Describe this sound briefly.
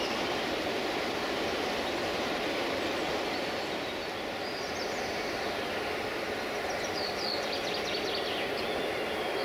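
Steady rushing outdoor ambience.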